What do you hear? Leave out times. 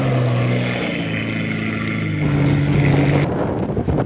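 Classic cars' engines revving up and falling back as they are driven hard through a loose gravel and mud course, one car after another, with gravel and tyre noise underneath. The engine note changes abruptly several times where one car gives way to the next.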